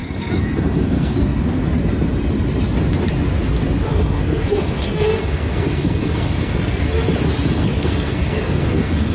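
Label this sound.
freight train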